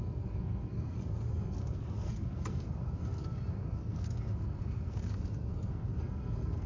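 Steady low rumble of engine and airflow noise inside the cabin of an Airbus A350-900 airliner during its descent, with a couple of faint clicks.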